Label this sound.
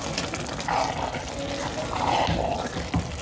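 stirring rice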